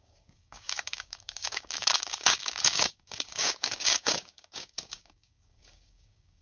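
A hockey card pack's wrapper being torn open and crinkled: a run of crackling rustles lasting about four and a half seconds, starting about half a second in and stopping suddenly.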